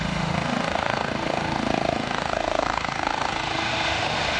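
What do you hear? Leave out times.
ADAC air-rescue helicopter with a shrouded fenestron tail rotor, running close by: a steady rotor and turbine noise topped by a high, even whine.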